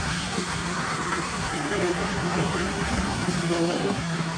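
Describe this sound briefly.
Diesel engine and tyres of a MAN tractor unit hauling a loaded tipper semi-trailer as it drives past.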